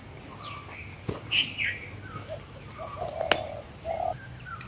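Several birds chirping and calling outdoors: short falling chirps and brief whistled notes, with two light clicks, over a faint steady high-pitched tone.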